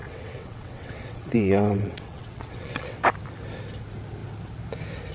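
Crickets chirring in a steady, unbroken high trill. A short voiced murmur from a person breaks in about one and a half seconds in, and a single sharp click comes about a second and a half later.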